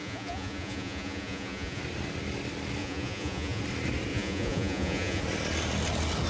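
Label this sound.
rain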